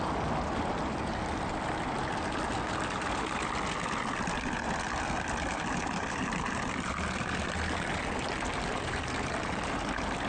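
Street fountain water pouring and splashing into its stone basin, over a steady background of town traffic.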